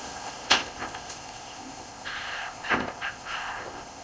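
A woman clearing her throat, with a sharp click about a second in and a few soft breathy sounds later.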